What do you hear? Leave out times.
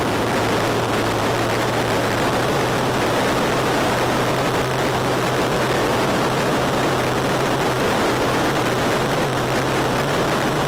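Wind rushing over the microphone of a rider speeding down a long steel-cable zip line.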